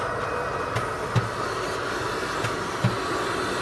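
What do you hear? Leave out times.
Steady whooshing hum of a powder-bed 3D printer's vacuum suction running during depowdering.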